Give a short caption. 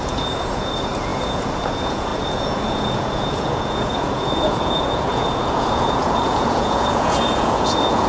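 City street traffic: a steady wash of car engines and tyres on a busy road, with a faint high-pitched whine held throughout.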